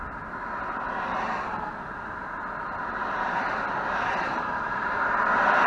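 Highway traffic passing a vehicle parked on the shoulder, heard from inside its cab: a steady rush of tyre and engine noise that swells as one vehicle after another goes by, the loudest pass near the end.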